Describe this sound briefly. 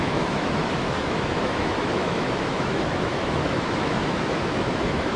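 River rapids rushing steadily over rocks, an even, unbroken sound of white water.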